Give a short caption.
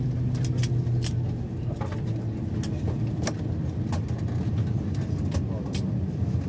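Inside the cabin of an Airbus A321 taxiing slowly after landing: a steady low hum from the engines at taxi idle, with scattered sharp clicks and rattles from the cabin.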